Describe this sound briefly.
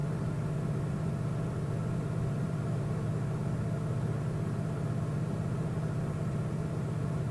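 Steady low hum with a faint hiss, the background noise of an open microphone on a call.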